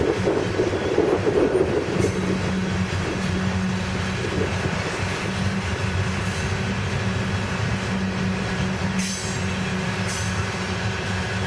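CSX freight train's open-top coal hopper cars rolling past close by: a steady rumble of steel wheels on rail with a low, even hum underneath.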